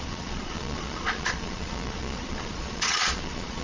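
Metal bolt of a KJW M700 gas bolt-action airsoft sniper rifle being worked by hand: two light clicks a little over a second in, then a louder sliding clack about three seconds in. The bolt runs loose and easy because it only draws the hammer back rather than compressing a spring.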